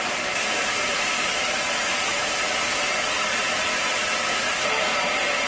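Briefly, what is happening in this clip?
Narrow-gauge steam locomotive standing with steam hissing steadily.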